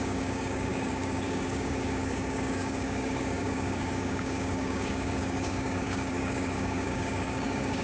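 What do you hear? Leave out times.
A steady motor hum like an idling engine, holding one pitch.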